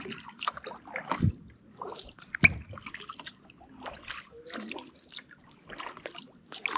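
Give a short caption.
Kayak paddle strokes on calm water.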